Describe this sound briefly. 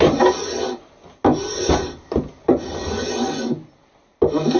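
A few scattered light knocks and clicks.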